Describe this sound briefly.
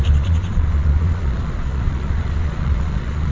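A metal scratcher coin scraping the coating off a paper scratch-off lottery ticket in groups of short, quick strokes, over a steady low hum.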